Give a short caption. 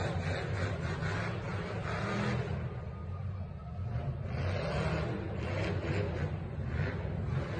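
Monster truck engine running loud as the truck drives through the arena dirt, rising and easing off.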